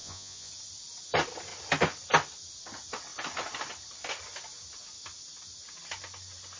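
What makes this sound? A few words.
cassette case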